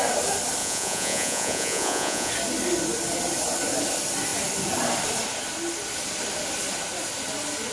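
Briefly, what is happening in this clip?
Indistinct voices of people talking in the background over a steady hiss, with a few brief knocks.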